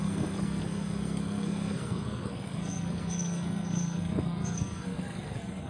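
Motorcycle engine running steadily at low road speed, its hum shifting in pitch a couple of times, over tyre and wind noise.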